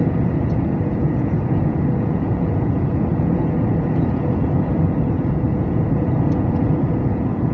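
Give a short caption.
Steady engine and airflow noise heard inside the cabin of an Airbus A319 on final approach: an even low drone with a constant hum running through it.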